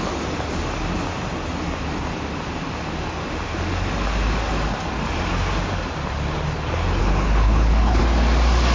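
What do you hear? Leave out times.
Double-decker diesel bus moving off and driving close past.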